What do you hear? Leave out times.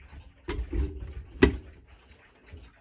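Clocks ticking faintly.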